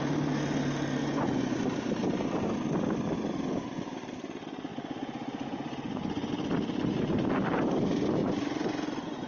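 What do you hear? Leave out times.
KTM 350 EXC-F single-cylinder four-stroke engine running at low speed, its pitch rising and falling with the throttle. Short sharp knocks are scattered through it.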